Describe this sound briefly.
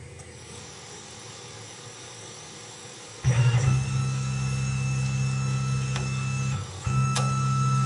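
Tormach PCNC 1100 CNC mill running a form tap into holes in a stainless steel plate: the spindle motor hums with a steady whine.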